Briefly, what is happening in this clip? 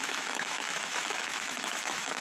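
A hatchet chopping small pieces of wood on a chopping block.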